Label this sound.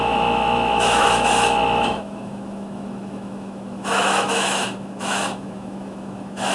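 airbrush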